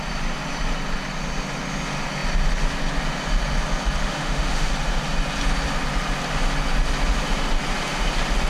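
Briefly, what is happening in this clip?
John Deere 8370R tractor's six-cylinder diesel running steadily under load as it pulls a 6 m Claydon Hybrid seed drill, with the drill's tines and wheels working through the soil. The level and tone change abruptly a few times as the recording shifts between takes.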